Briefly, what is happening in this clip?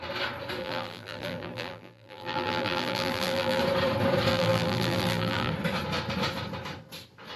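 Steel floor jack rolled over a concrete floor, its wheels and handle rattling.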